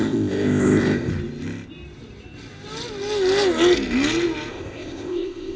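Off-road desert race vehicle's engine revving hard as it pulls away, its pitch rising and falling over and over with the throttle. It swells loudest about a second in and again around four seconds in, then fades as it gets farther away.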